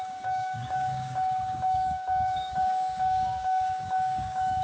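Railway level-crossing warning bell ringing steadily, about two strikes a second, as the barrier comes down. Motorbike and minivan engines rumble underneath as they cross the tracks.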